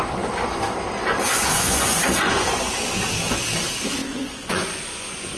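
Revolver stretch-wrapping machine running, with scattered mechanical knocks. A sharp hiss cuts in about one and a half seconds in, then fades away by about four seconds in. A single louder knock comes near the end.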